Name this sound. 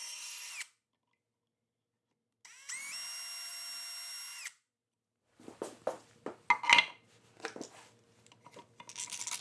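drill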